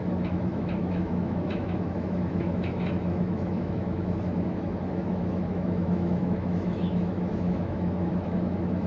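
Whiteboard marker squeaking in a run of short strokes for the first three seconds as figures are written, over a steady low hum.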